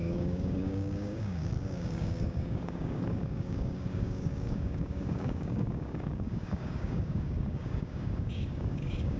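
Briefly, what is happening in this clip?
Motorcycle engine pulling hard.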